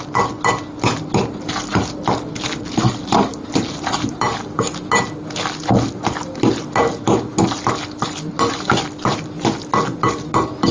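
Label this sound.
fork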